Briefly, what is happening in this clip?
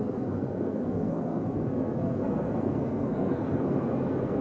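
Outdoor town ambience: a steady low rumble like distant road traffic, slowly growing louder.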